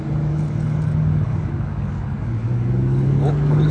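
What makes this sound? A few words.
car engine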